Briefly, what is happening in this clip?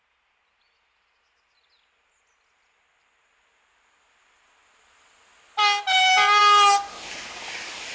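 A passing electric train sounds its horn in three quick blasts that alternate high and low in pitch. The rush of the train going past follows and fades away.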